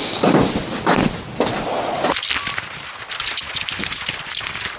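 Light knocks and clicks of parts being handled: two fuller knocks in the first second, then a run of small sharp clicks from about two seconds in.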